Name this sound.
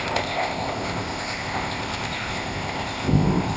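wind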